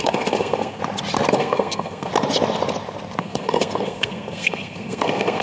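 Tennis rally on a hard court: tennis balls struck by rackets and bouncing, a sharp knock about once a second.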